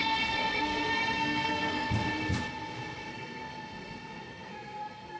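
SBB ETR 610 Cisalpino electric high-speed train running past and away: a steady high electric whine with several overtones. Two wheel clacks over a rail joint come about two seconds in, then the sound fades as the train moves off.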